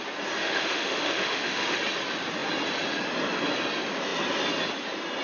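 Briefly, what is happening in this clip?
Freight cars — covered hoppers and tank cars — rolling past close by, their steel wheels running on the rails in a loud steady rush that swells and dips as the cars go by, with a thin wavering high squeal from the wheels.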